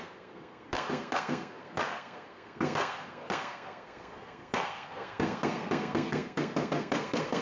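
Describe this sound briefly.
Gemstone Fireworks 'Obsessed' 225-shot compound firework cake firing.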